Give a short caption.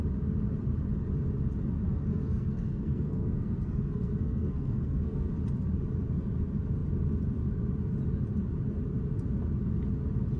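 Steady low rumble inside the cabin of an Airbus A350-941 rolling on the ground after landing, with a few faint clicks.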